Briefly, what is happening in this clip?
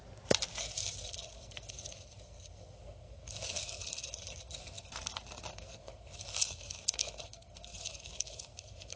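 Small pet rodent burrowing through wood-shaving and paper bedding: irregular rustling, scratching and crunching of the bedding.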